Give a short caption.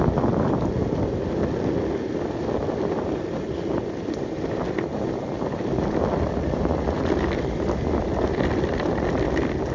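Skateboard wheels rolling steadily over rough asphalt, a continuous gritty rumble mixed with wind buffeting the microphone.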